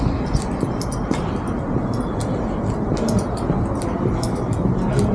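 Footsteps on a paved path: faint, sharp clicks about twice a second over a low steady rumble.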